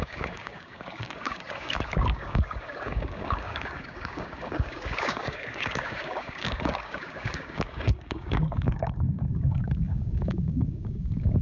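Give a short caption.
Sea water splashing and gurgling around a camera at the surface.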